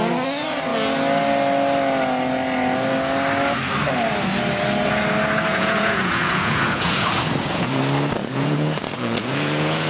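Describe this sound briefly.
Rally car engines revving hard and dropping back again and again through gear changes, as cars slide through tight corners on a wet track, with some tyre squeal.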